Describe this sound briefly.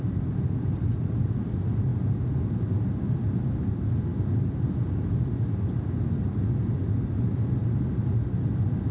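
Steady low rumble inside the cabin of an Airbus A350-941 climbing out after take-off: its Rolls-Royce Trent XWB engines and the airflow.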